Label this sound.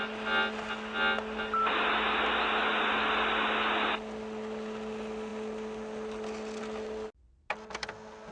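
modem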